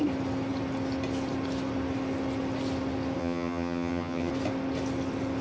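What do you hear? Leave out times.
Beaten eggs frying in hot oil in a non-stick pan: a steady sizzle, with a spatula now and then ticking and scraping against the pan, over a steady low hum.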